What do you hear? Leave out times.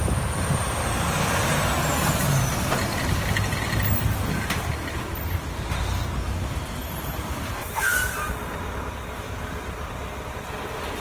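Heavy diesel trucks passing close by on wet road.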